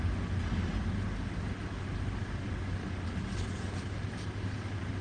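Steady low background hum with faint room noise. A few faint scratches of a gel pen drawing on tan paper come a little past the middle.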